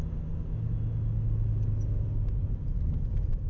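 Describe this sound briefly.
Rally car engine driven hard, its note climbing and dropping in steps through gear changes and lifts for bends, over heavy wind and road rumble on a bonnet-mounted camera.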